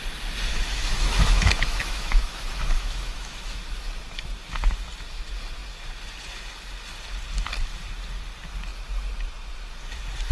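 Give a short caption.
Rushing river whitewater close to the microphone, with paddle splashes and wind buffeting the microphone.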